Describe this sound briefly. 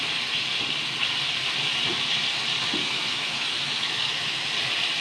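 Chicken and leafy greens sizzling steadily as they are stir-fried in a steel wok, a metal spatula scraping and knocking against the wok now and then.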